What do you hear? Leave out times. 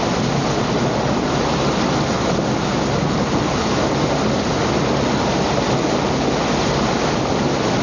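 Wind buffeting the microphone and water rushing past the hull of a Ranger R27 tug under way, with the boat's engine as a steady low hum beneath.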